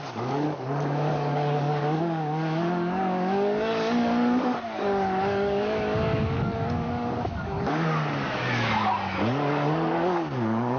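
Rally car engine revving hard and pulling through the gears, its pitch climbing and then dropping sharply at each gear change. A rush of tyre and loose gravel noise comes in about halfway through.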